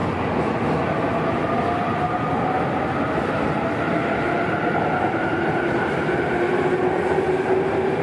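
Electric train accelerating, its motors whining in a slow rise in pitch over steady running noise on the rails.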